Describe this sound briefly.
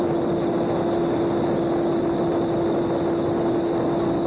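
Electric motor and propeller of a small homemade radio-controlled airplane running at steady throttle in flight: a constant hum over rushing air noise.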